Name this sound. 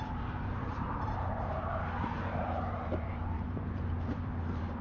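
background rumble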